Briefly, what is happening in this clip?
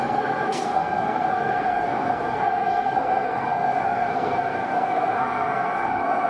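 Škoda Varsovia metro train approaching through the tunnel: a steady whine of several tones from its traction drive over the continuous rumble of its wheels on the rails.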